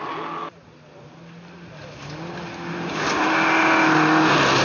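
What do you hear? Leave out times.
Volvo rally cars, a 940-series saloon and a 240 coupé among them, passing one after another on a gravel stage: three loud passes of engines held at high revs, the pitch dipping and climbing again at gear changes, over a hiss of tyres and thrown gravel.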